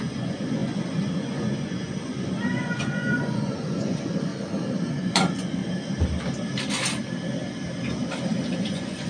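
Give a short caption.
Cooking oil swirled in a nonstick pan that is lifted and set back on a gas stove.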